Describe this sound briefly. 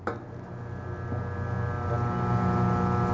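Chicago Electric stud welder humming steadily with its trigger held, welding a copper-plated dent-pulling stud onto sheet steel.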